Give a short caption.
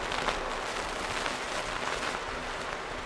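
A noise layer from an AKAI Force groovebox, a rain-like hiss scattered with small clicks and crackles, used as the background texture of a dub techno track.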